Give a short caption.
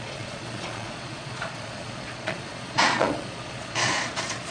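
Gloved hands handling a titanium-handled balisong.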